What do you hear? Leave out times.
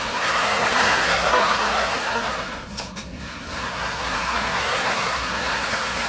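Long-handled bull float sliding over freshly poured wet concrete, a scraping swish that swells and fades with each push and pull, about six strokes in half a minute.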